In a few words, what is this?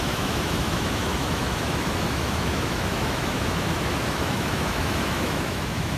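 waterfall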